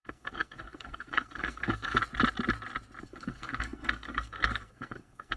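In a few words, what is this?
airsoft gun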